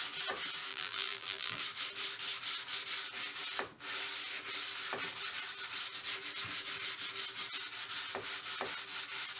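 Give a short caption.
Steel bow saw blade being worked by hand: first short, separate scraping strokes along the teeth in small bursts.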